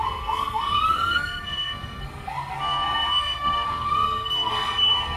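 Fire truck sirens sounding: bursts of quick rising yelp sweeps, about three a second, with a short pause about two seconds in, over a steady high tone.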